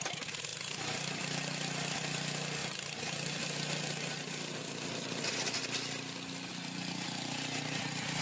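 Toro 826 snowblower's 8 hp Briggs & Stratton single-cylinder engine running steadily.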